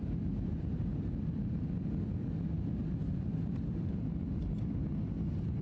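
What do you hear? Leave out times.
Steady low rumble of an airliner cabin on descent: jet engine and rushing airflow heard from inside the cabin, with a few faint ticks now and then.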